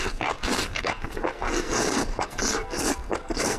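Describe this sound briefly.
Close-up eating sounds: a quick run of wet slurps and chewing as a mouthful of enoki mushroom strands in spicy broth is sucked in and bitten.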